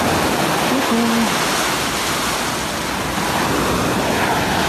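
Small sea waves breaking and washing up onto a sandy beach: a steady surf hiss.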